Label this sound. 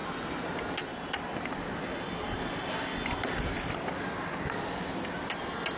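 outdoor ambience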